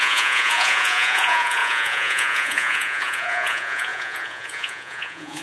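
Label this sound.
applause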